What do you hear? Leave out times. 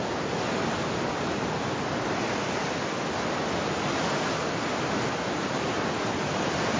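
Ocean surf: waves breaking and whitewater washing in, a continuous rush of water that swells a little now and then as a wave breaks.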